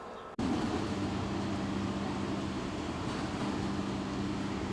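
Electric commuter train standing at the platform, its onboard equipment giving a steady hum with a held low tone. The first half second is a quieter approaching-train rumble that cuts off abruptly.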